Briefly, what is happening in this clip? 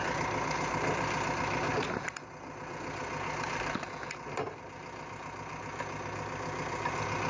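Caterpillar 420E backhoe loader's diesel engine idling steadily.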